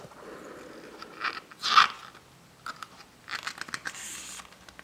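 Paper pages of an illustrated book being handled and turned by hand: irregular crinkly rustles, the loudest about two seconds in, with another flurry of page noise around four seconds.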